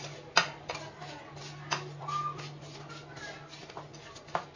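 Slotted metal spoon stirring grated coconut with sugar and milk in a ceramic bowl, with a few faint scrapes and clinks of metal against the bowl; the sharpest click comes about half a second in. A steady low hum runs underneath.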